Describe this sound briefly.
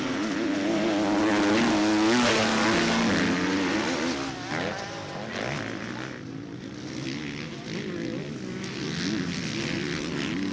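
Several motocross bikes racing on a dirt track, their engines revving up and down and overlapping as they corner, accelerate and jump.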